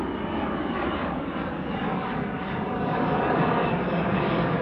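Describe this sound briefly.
Twin Rolls-Royce AE 3007 turbofans of an Embraer Legacy 650 business jet at takeoff power as it climbs out.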